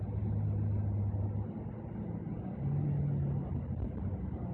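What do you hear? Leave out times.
Double-decker bus engine and road noise while driving at highway speed, heard inside the upper deck.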